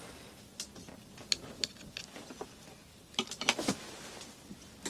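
Scattered light clicks and taps from small gear being handled on a bench, with a quick cluster of them about three and a half seconds in.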